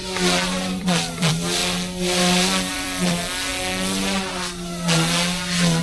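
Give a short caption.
Eachine E120S micro RC helicopter flying.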